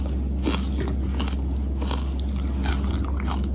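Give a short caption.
Close-miked chewing of a mouthful of charcoal paste and chunks, with sharp crunches.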